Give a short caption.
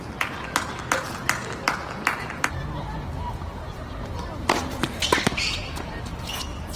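Tennis balls struck by rackets and bouncing on a hard court.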